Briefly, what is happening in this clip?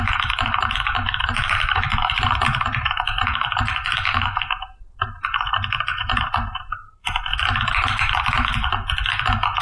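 Fast, continuous typing on a modded Keychron K2 mechanical keyboard: lubed Gateron Yellow linear switches with switch films, Dolch PBT keycaps and sound-deadening mat in the case. The keystrokes run together in a rapid stream.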